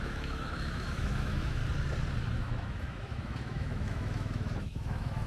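Street traffic: a motor vehicle's engine running close by, a steady low hum that swells a little about half a second in.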